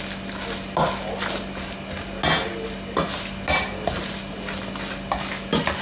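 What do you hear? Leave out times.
A spoon clinking and scraping against a stainless steel mixing bowl as a wet ground-pork and egg filling is stirred.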